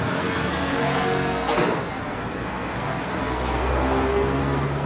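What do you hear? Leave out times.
Stainless-steel burner parts and the removable drip tray of a gas hob being handled: a few light metal knocks and clinks, over a steady background rumble.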